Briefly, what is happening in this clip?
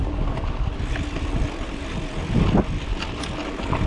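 Bicycle ridden over a rough, rocky dirt trail: the tyres rumble over stones and bumps, with frequent sharp knocks and rattles from the jolts over a steady low hum.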